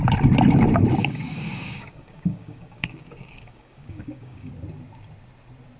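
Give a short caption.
Scuba diver's exhaled breath bubbling out of the regulator underwater.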